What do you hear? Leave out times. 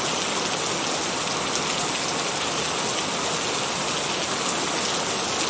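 Steady rain falling.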